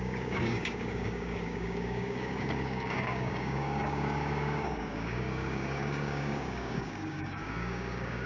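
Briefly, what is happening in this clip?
Backhoe loader's diesel engine running under work, its engine speed stepping up and down several times as it digs and levels the ground.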